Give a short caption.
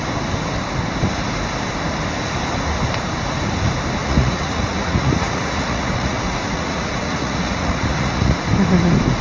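Steady rushing of river water flowing through a dam, carrying floating ice, with some wind noise.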